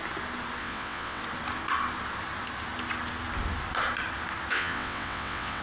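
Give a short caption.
Plastic casing of a power bank being pried open by hand, its snap-fit clips giving with a few sharp clicks and cracks.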